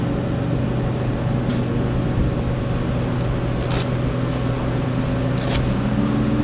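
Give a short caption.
Car engine running steadily.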